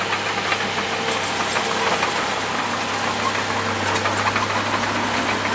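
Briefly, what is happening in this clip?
Komatsu D37P crawler bulldozer's diesel engine running steadily as it pushes earth.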